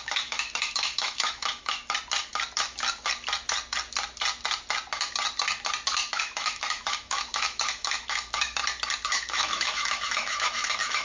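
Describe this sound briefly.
A raw egg being beaten in a bowl.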